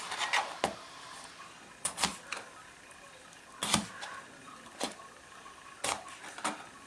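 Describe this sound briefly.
Kitchen knife cutting red potatoes into wedges on a cutting board: a series of about ten sharp knocks at irregular intervals as the blade goes through the potato and strikes the board.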